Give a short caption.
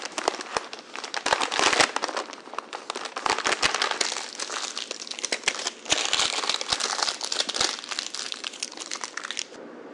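Soft scraping clicks of a silicone spatula working butter in a stainless steel bowl.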